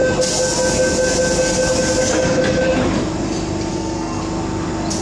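MTR M-Train passenger doors closing: the door-closing warning beeper sounds steadily while the doors slide shut with a hiss of air, and it stops as they shut with a knock about three seconds in. A short hiss of air follows near the end.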